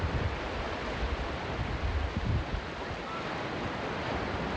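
Ocean surf breaking offshore and washing up the sand as a steady rushing noise, with wind rumbling on the microphone in uneven gusts.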